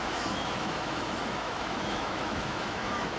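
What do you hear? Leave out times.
Steady rushing noise of wind on the microphone mixed with river water, with no sharp events.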